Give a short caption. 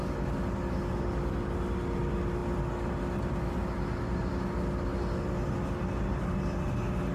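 Interior running noise of a Transperth B-series electric multiple unit (Bombardier/Downer Rail) under way: a steady rumble of wheels on rail, with a few steady tones held over it.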